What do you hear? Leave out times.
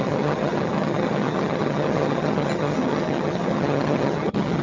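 Steady cabin noise inside an Embraer 190 airliner in flight: the wing-mounted General Electric CF34 turbofan engines and the rushing airflow make an even, unbroken noise.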